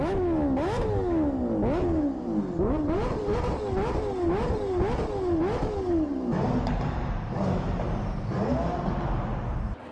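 Kawasaki Ninja H2R's supercharged inline-four engine revved in quick blips over and over, each a sharp climb in pitch falling back, about one to two a second for about seven seconds, then a couple of slower revs before it stops about nine and a half seconds in.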